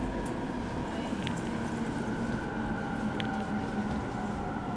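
E231 series suburban train's Hitachi IGBT-VVVF inverter and traction motors giving a steady whine of several tones that slowly falls in pitch as the train slows into a station, heard inside the car over the rumble of wheels on rail, with a couple of brief clicks.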